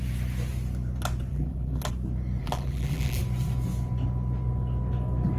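Steady low hum of the yacht's Northern Lights diesel generator running. Three sharp clicks follow each other about two-thirds of a second apart as switches on the AC power panel are thrown to change over from shore power to the generator. A faint steady high tone comes in about halfway.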